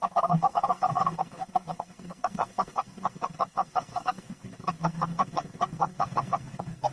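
Graphite pencil hatching on paper over a clipboard: quick back-and-forth scratching strokes, about eight a second, in runs of a second or two with short pauses between them.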